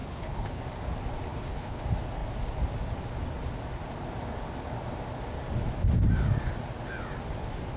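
A bird gives two short falling calls near the end, over a steady low outdoor rumble, with a louder low rumble swelling briefly about six seconds in.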